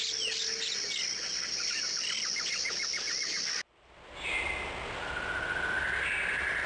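Birds chirping and singing, many short calls overlapping. The sound cuts off abruptly about three and a half seconds in. Then a second bed of chirping comes in over a steady hiss.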